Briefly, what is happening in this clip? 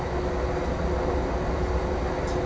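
Aluminium-melting foundry furnace running with a steady rushing burner noise and a constant hum.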